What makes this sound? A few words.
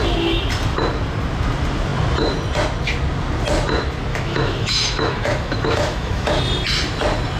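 meat cleaver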